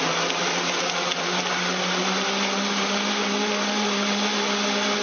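Countertop blender running at full speed, churning a smoothie base of coconut milk, banana, chia seeds and whole strawberries: a steady motor hum over liquid churning, its pitch stepping up slightly about two seconds in.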